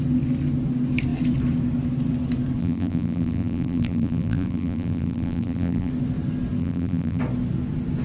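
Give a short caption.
Steady low machine hum with a thin high whine above it, and a few faint clicks and scrapes.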